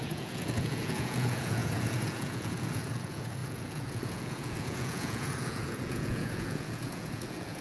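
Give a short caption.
Electric model train, a steam-style locomotive pulling hopper cars, running on its track.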